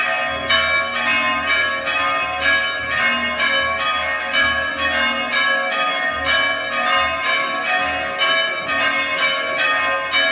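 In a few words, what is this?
church bell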